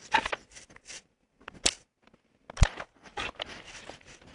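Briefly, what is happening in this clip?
A steel rule and an aluminium plate being moved and set down on a wooden workbench: scattered scrapes and light metal clatters.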